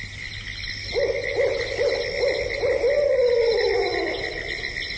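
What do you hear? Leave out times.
Night-time ambience: a steady high trilling throughout.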